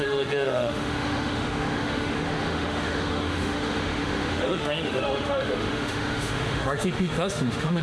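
A vehicle engine running steadily, with indistinct voices talking over it at times.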